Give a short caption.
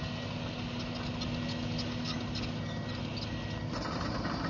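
John Deere 750K crawler dozer's diesel engine running steadily as the machine works over dirt.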